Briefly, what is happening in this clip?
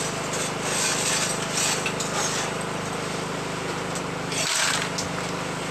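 Cremated animal bone fragments rattling down a metal chute and clattering into a basin in bursts.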